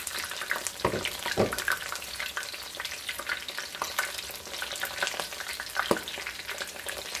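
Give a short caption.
Batter-coated dandelion flowers deep-frying in hot oil: a steady sizzle with frequent crackling pops, and a few knocks of metal tongs in the pan.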